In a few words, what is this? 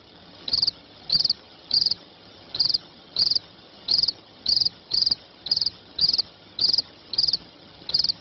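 cricket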